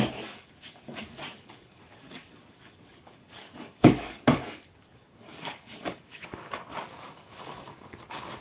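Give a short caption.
Cloth mats and a paper sheet handled over a metal bowl of dough as it is covered: soft rustling and crinkling, broken by a few sharp knocks and thumps.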